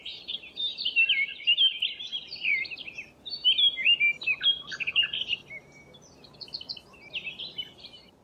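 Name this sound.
songbird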